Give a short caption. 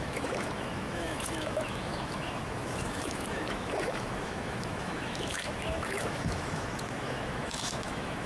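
Kayak paddle dipping and splashing in river water at irregular intervals, with small sloshes and knocks against a steady background hiss of moving water.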